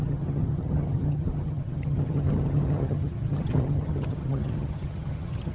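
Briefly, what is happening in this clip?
Wind buffeting the camera's microphone: loud, gusting low rumble.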